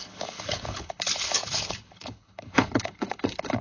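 Handling noise close to the microphone: rustling and a quick run of small clicks and knocks as hands rummage for a phone mount, with a louder rustle about a second in.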